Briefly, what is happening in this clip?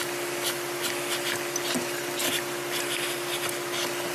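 Hands rubbing and pressing a towel on an ironing board.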